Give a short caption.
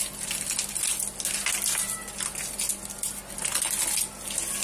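A rubber-gloved hand kneading and rubbing a sticky mixture of chopped dates, nuts, coconut and honey in a glass bowl: irregular soft crackling and rustling of the glove working through the mixture.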